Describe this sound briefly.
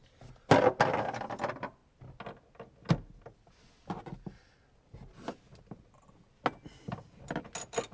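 Hand ratchet clicking in quick short bursts as a seat belt anchor bolt is worked loose, with knocks and handling noise in between.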